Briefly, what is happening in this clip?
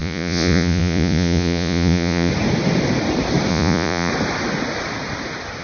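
Atlantic surf breaking on a sandy beach.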